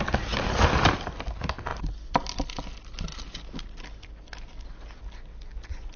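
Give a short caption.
Toy poodle eating dry kibble and treats off a wooden plate: quick, irregular crunches and clicks of chewing and of the pieces knocking on the plate.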